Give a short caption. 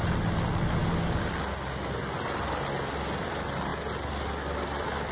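Helicopter running.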